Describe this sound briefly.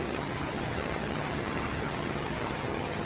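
A woodland waterfall cascading over a rock slab.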